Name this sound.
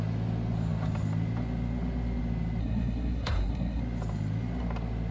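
mini excavator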